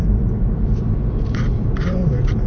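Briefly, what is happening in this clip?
Car driving on a paved road: a steady, loud low rumble of tyres, engine and wind.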